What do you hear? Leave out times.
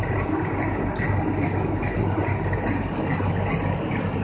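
Plastic-film converting machine running steadily, its rollers turning as a printed film web winds onto a spinning roll: a constant mechanical hum with a fast, regular ticking above it.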